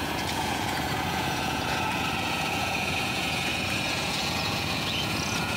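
A steady engine-like drone with a faint whine in it, a little louder in the middle, over a low noisy background.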